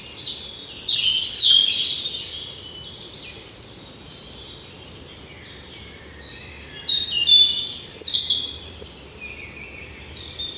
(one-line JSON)
{"title": "Montigny-le-Tilleul, Belgique - Birds in the forest", "date": "2018-06-03 09:15:00", "description": "Robin. At the backyard : a Blackbird and Common Chaffinch.", "latitude": "50.37", "longitude": "4.35", "altitude": "195", "timezone": "Europe/Brussels"}